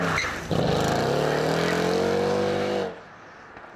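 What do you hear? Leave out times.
A Mercedes-Benz CLS revs and pulls away.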